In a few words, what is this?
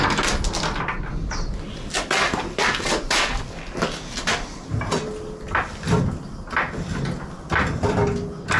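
chain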